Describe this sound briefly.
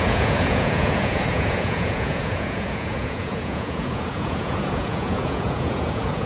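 Whitewater of McDonald Creek rushing over McDonald Falls and its rapids.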